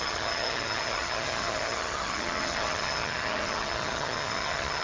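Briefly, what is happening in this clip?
Kenmore Lift-Up Anti-Tangle bagless upright vacuum running steadily on carpet with its brush roll engaged: an even rush of air with a steady motor whine.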